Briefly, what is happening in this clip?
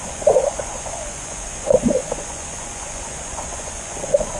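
Muffled underwater sound picked up by a submerged camera.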